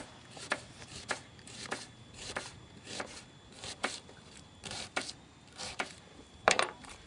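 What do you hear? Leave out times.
Kitchen knife slicing food on a chopping board.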